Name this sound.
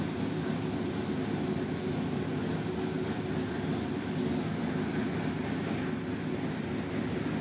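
race car engine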